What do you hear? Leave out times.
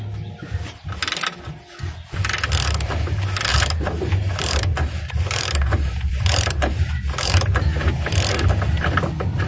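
Ratchet wrench clicking in quick runs as a 19 mm socket on an extension turns out the lower control arm-to-crossmember bolt, over a low rumble.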